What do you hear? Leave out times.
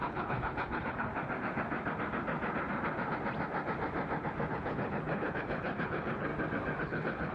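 South Maitland Railways 10-class 2-8-2T steam tank locomotive working hard, its exhaust beating in a fast, even rhythm.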